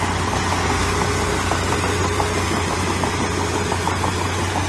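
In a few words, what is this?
diesel engine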